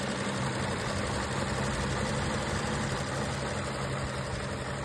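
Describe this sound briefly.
1950 Chevrolet 3100 pickup's inline-six engine idling steadily, heard up close under the open hood.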